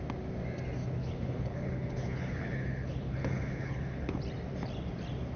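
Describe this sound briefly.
Birds calling repeatedly in the distance, over a steady low hum, with a few faint knocks.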